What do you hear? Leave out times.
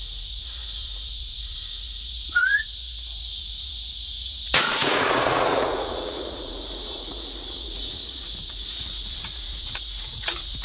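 Steady chorus of crickets and other insects at dusk.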